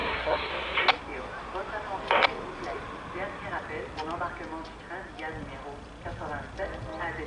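Low rumble of an approaching VIA Rail diesel passenger train, growing slightly near the end, under faint talking and scanner-radio chatter, with two sharp knocks about one and two and a half seconds in.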